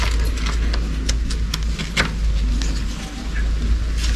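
Scattered light clicks and taps of metal parts and tools being handled while fitting a part, over a low steady hum.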